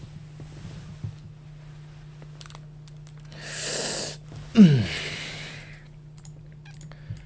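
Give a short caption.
Sparse computer keyboard and mouse clicks over a steady low electrical hum.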